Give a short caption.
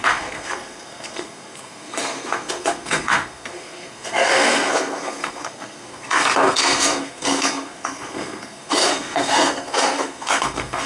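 Plastic toy rail track sections being slid across a table and fitted together by hand, with a connector pushed into a track end. It is a string of irregular clicks and short rubbing scrapes with brief pauses between.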